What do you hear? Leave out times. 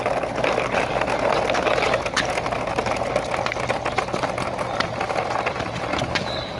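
Small 12-volt DC motors of a model locomotive whirring steadily as its wheels roll over paved ground.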